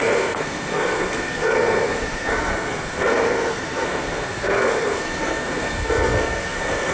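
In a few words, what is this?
breathing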